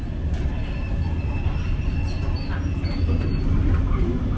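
Bakerloo line 1972 Stock tube train running, heard from inside the carriage: a steady low rumble of wheels on the track, with a faint thin whine above it.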